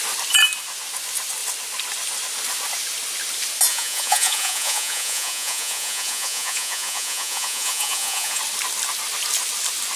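A dog panting steadily, with a few light clinks of metal camp pots and cups.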